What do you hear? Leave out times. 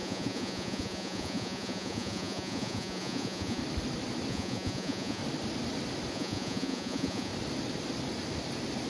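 River rapids: fast, shallow water rushing white over and around boulders, a steady, unbroken rush with no let-up.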